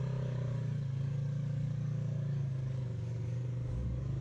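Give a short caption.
Off-road vehicle engine running close by, its pitch rising and falling as it is revved to crawl over rock.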